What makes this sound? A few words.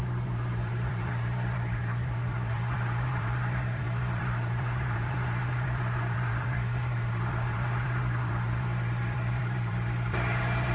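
hot air station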